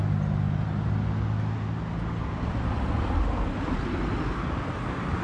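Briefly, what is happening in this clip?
Street traffic.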